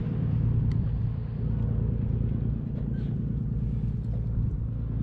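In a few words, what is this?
engine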